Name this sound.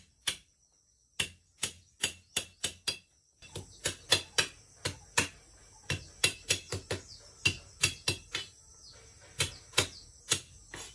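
water, knife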